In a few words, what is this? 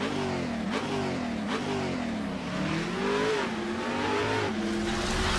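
car engine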